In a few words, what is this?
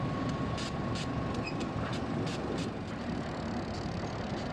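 diesel locomotive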